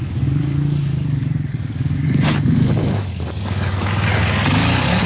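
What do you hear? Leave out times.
ATV engines running at low revs as quad bikes come down the track.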